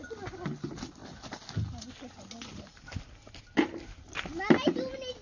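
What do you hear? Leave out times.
Women and children talking in the open.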